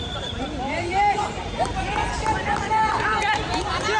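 Players and spectators shouting and calling over one another during a kho-kho match, with loud shouts about one second and three and a half seconds in, over a steady low rumble.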